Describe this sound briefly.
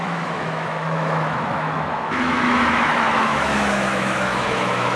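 Sports car engines driving past in street traffic, one after another, their pitch rising and falling as they rev and pass, over tyre and traffic noise. The sound changes abruptly several times where shots are cut together.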